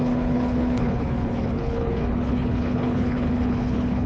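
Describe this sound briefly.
Engine roar of an Alexander ALX400 double-decker bus heard inside the lower deck from the back seats, near the engine. A steady droning tone runs throughout over the low rumble, and the engine note shifts a few times as the bus drives on.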